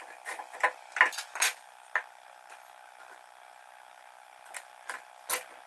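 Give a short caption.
Glued hornbeam strips of a cutting-board blank being pushed and knocked together and clamped: irregular wooden knocks and clatters with clicks from bar clamps being set and tightened, over a faint steady hum.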